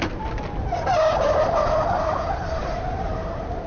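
Brakes squealing while slowing: a wavering high squeal that is loudest about a second in, then thins to one tone and fades. A short click comes just before it.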